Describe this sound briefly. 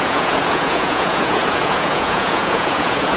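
Flowing water rushing steadily, an even, unbroken sound with no splashes or breaks.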